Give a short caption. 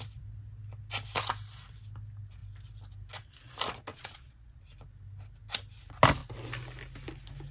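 Paper being handled while making a junk journal: scattered rustles, taps and crinkles.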